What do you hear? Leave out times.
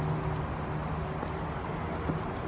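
Shallow river rushing over rocks.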